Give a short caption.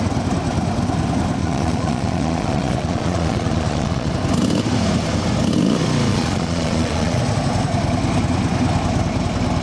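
2015 Harley-Davidson Street Glide Special's fuel-injected 103-cubic-inch V-twin idling steadily after start-up.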